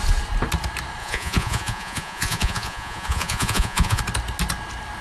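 Typing on a computer keyboard: quick, irregular key clicks that stop just before the end.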